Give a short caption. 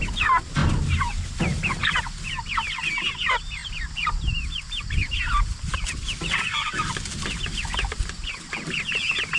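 A flock of Cornish Cross broiler chickens clucking, with many short calls overlapping all the way through.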